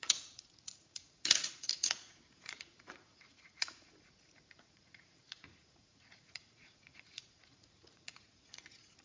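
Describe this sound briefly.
Plastic building bricks clicking and clattering against each other and the wooden tabletop as they are handled.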